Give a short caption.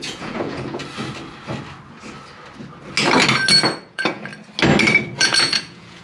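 Steel C-frame ball joint press, its cups and the freed lower ball joint clinking and clanking as they come off the lower control arm.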